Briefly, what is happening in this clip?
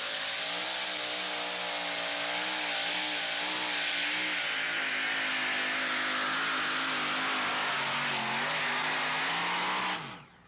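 Supercharged engine of a two-wheel-drive pulling truck at full throttle under load as it drags the weight sled, its pitch wavering.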